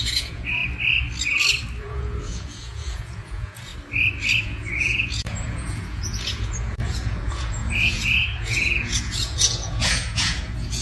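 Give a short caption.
Birds chirping in the trees.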